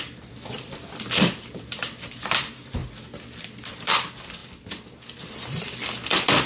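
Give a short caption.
Packing tape being picked at and peeled off a cardboard box by hand: scattered scratches, taps and short rips on the cardboard.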